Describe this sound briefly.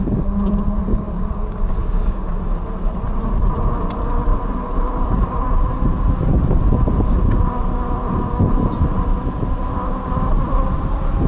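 Electric bike in motion: a steady motor hum that steps up and down in pitch as speed changes, over low rumble from wind on the microphone and tyres on a concrete path.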